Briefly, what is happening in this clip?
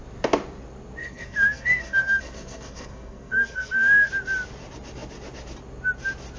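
A person whistling a wandering tune in five short phrases with pauses between them.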